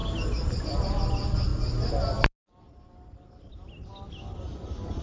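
Outdoor evening ambience: steady high-pitched insect chirring with short bird chirps over a low rumble. About halfway through there is a sharp click, the sound drops out briefly, then fades back in.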